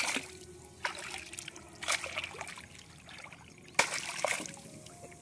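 Shallow seawater splashing and trickling around hands and a net holding a caught rabbitfish, with short sharp splashes at the start, about one and two seconds in, and the loudest about four seconds in.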